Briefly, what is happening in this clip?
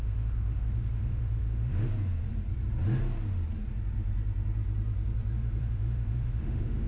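Ford 5.0-litre V8 of a 1986 Mustang GT running just after starting, heard from inside the cabin.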